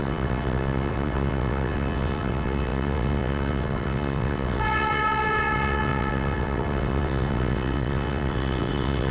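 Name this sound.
vehicle horn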